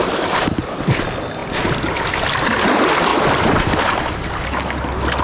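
Wind buffeting the microphone, a low rumble that cuts off suddenly near the end, over small waves washing on a pebble shore.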